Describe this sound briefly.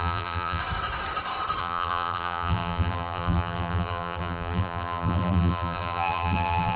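O gauge model steam locomotive and coach running along garden-layout track, with steady wheel and motor noise.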